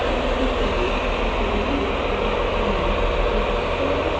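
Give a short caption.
Diesel train engine idling steadily, a constant low throb with a steady mid-pitched hum over it.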